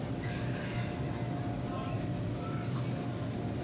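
Steady low drone of the electric blower fans that keep the inflatable bounce house and slide inflated.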